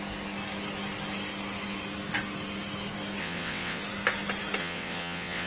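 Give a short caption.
Vacuum cleaner motor running steadily with a low hum while it sucks dust out of a vacuum floor head, with occasional sharp knocks of the nozzle against it.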